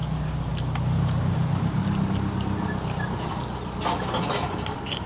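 A low, steady motor drone that swells a second or two in and then eases. Over it come light clicks as blood cockle shells are picked from the tray, and a short burst of sharp clicking, smacking eating noises about four seconds in as a cockle is eaten by hand.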